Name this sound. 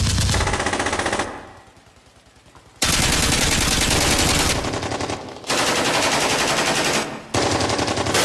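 gunfire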